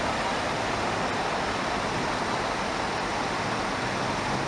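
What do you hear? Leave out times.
Steady noise of road traffic and idling buses, with a low hum in places; the noise changes abruptly a few times where shots are cut together.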